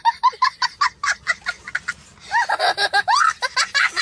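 A young child laughing hard: first a quick run of short laughs, then, from about halfway, longer high-pitched squeals of laughter.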